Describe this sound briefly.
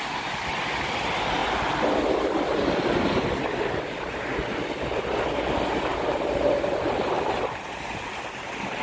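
Heavy typhoon-driven surf breaking and washing over a rocky cobble shore, a continuous rush of foaming water.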